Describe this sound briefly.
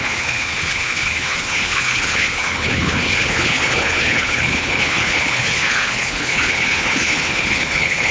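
High-pressure wand at a self-serve car wash spraying water onto a car's body.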